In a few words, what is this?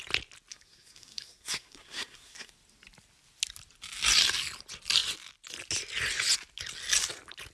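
eating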